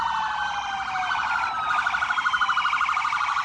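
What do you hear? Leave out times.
Several police sirens sounding at once from a passing convoy, overlapping wails rising and falling, with a fast yelp under them.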